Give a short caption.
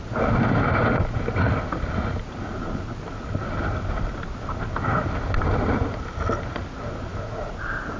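Handling noise of fishing tackle on a plastic kayak.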